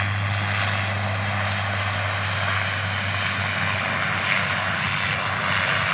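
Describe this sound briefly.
A twin rear-engined regional jet's turbofans run with a steady high whine.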